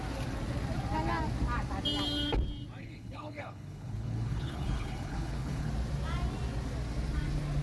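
A steady low rumble of rain and street traffic with voices. About two seconds in, a car door slams shut, the loudest sound in the stretch, and the sound goes briefly duller and quieter, as if heard from inside the car.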